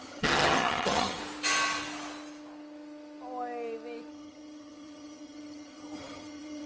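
Brass cylinder in a hydraulic press shears with a sudden, very loud bang about half a second in. Two more crashes follow within about a second as the flying piece of brass smashes through window glass. The press's steady hum runs underneath.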